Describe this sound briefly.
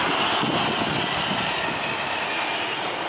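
Jet airliner on final approach and touchdown, its engines a steady rushing noise.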